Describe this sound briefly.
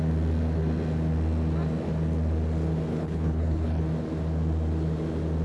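A skydiving jump plane's engine running in flight, heard from inside the cabin as a steady low drone.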